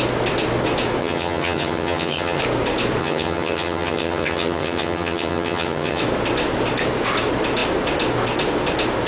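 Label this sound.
ticking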